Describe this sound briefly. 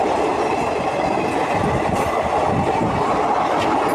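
WDP4D diesel-electric locomotive, with its 16-cylinder EMD two-stroke engine, passing at high speed.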